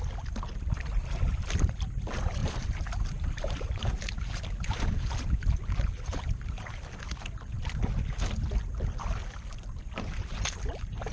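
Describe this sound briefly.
Wind buffeting the microphone as a steady low rumble, with small waves lapping and slapping irregularly against the plastic hull of a Pelican Challenger 100 kayak.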